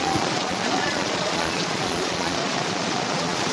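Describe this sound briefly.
Steady hiss of rain falling, with faint voices in the background.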